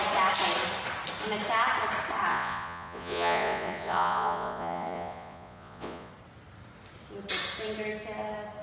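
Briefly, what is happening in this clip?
Loud rustling, crackling and bumping from a body-worn microphone being knocked about and handled.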